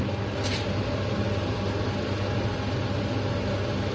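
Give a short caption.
Steady hum and hiss of a running motor or fan.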